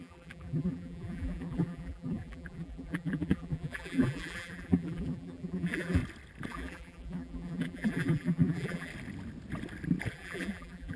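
Water splashing and sloshing close by in irregular bursts, from a hooked pike thrashing at the surface next to an angler's float tube.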